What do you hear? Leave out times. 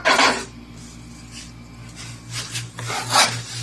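A cleaver sawing back and forth through a crusty baguette on a wooden cutting board, in several bursts of quick scraping strokes.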